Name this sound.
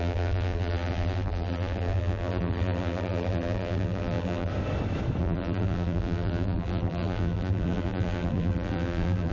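motor scooter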